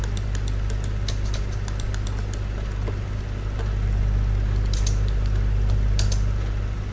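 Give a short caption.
Computer keyboard being typed in short runs of keystrokes with pauses between, over a steady low hum.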